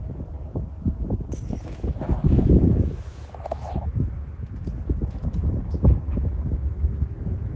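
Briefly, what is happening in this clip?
Steady low wind rumble on the microphone.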